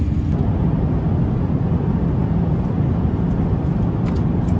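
Steady low cabin noise of an Airbus A350-900 airliner in flight, engine and airflow noise heard from a passenger seat. A few faint clicks near the end.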